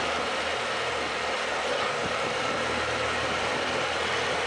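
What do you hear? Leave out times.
BMW F800GS motorcycle's parallel-twin engine running at a steady pace while the bike is ridden through a rough rock-cut tunnel, with steady road noise.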